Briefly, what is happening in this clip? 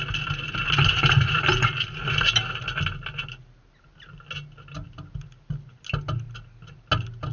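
Galahs pecking at seed on a hard surface right beside the microphone: rapid, irregular tapping and cracking.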